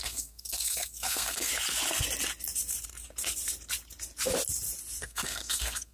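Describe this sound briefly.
Cardboard packaging and a foam insert being handled and pushed back into a box: irregular rustling and scraping with a few light knocks.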